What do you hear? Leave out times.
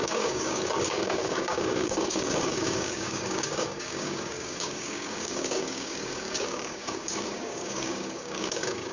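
Two Beyblade Burst spinning tops whirring and scraping across a plastic stadium floor, with frequent sharp clicks as they knock together.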